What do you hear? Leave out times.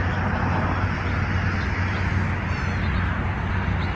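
Rural early-morning ambience: a steady low hum with a few short, high bird calls.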